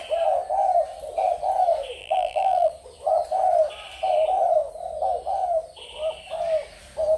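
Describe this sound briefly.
Spotted doves cooing over and over in quick repeated phrases.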